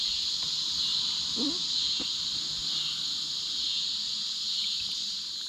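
Steady chorus of insects, an even high-pitched buzz, with a few faint clicks about a half and one and a half seconds in.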